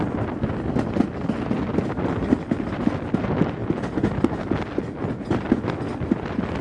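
LMS Hughes Crab steam locomotive hauling a train at speed, heard from an open carriage window: a running mix of its exhaust beats and the coaches' wheels clattering over the rails, with rapid, uneven knocks several times a second.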